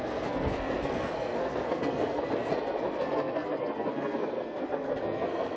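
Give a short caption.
Milwaukee Road 261, a 4-8-4 steam locomotive, sounds its steam whistle as several notes at once.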